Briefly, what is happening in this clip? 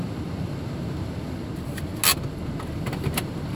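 Steady low rumble of a car heard from inside its cabin while it sits in traffic. Scattered short clicks and knocks cut through it.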